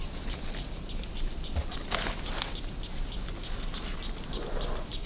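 Dry leaf litter crackling and rustling underfoot: irregular small clicks and crunches, a denser cluster about two seconds in.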